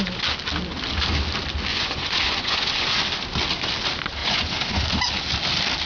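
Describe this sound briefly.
Rough collie puppies scrambling and wrestling on newspaper: a continuous rustling and crinkling of paper, dense with small clicks and taps from their paws.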